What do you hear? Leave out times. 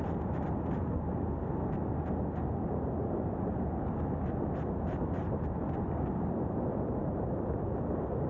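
2022 Subaru WRX cruising at a steady speed, heard from a camera mounted on its roof: a steady rush of tyre and wind noise with a low hum underneath.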